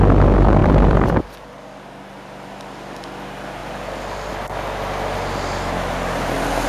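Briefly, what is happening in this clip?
Kenmore automatic box fan running.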